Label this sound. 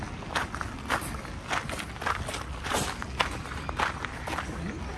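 footsteps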